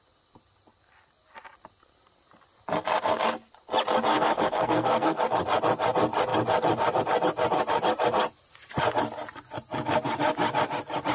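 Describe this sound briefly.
Handsaw cutting through a wooden plank in back-and-forth strokes.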